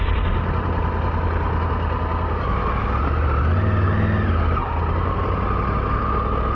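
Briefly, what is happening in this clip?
Adventure motorcycle's engine running as the bike is ridden slowly along a muddy track, with a steady deep rumble of wind on the microphone.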